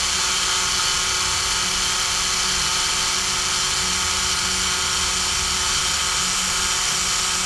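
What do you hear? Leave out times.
A handheld rotary tool spinning a short length of 1.75 mm PLA filament, friction (spin) welding it into the seam between two PLA printed parts.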